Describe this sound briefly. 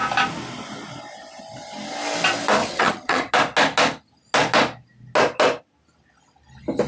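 Hammer striking during work on a wooden furniture frame: scattered knocks and handling noise.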